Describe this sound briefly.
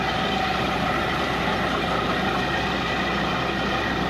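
Truck-mounted borewell drilling rig running: a loud, steady engine and air-compressor noise with a steady high tone. Compressed air is blowing water and rock cuttings up out of the bore.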